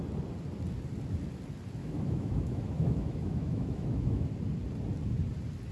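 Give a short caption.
Thunder rumbling in long rolling swells, one after another.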